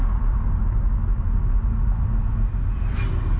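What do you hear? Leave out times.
Car driving through city traffic: a steady deep road rumble.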